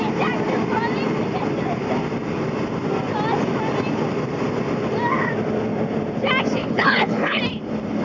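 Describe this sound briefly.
School bus engine running at idle, a steady drone with a constant hum.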